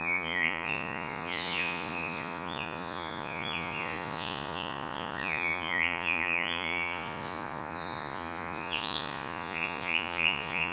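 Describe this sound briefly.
Evening forest ambience: several birds singing and calling over a steady background hiss.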